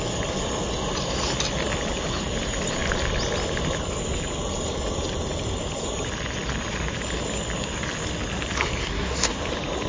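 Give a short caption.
Steady low rumbling noise.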